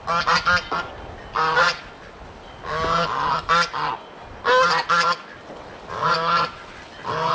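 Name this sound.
goose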